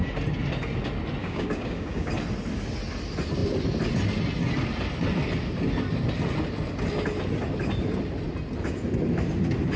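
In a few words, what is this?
passenger train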